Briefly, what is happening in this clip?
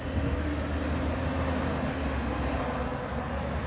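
Street noise: a steady low rumble of vehicle engines, with a faint even hum over it.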